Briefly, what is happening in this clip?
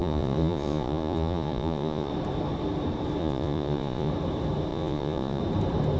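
Bombardier Flexity Outlook C low-floor tram running, heard from on board.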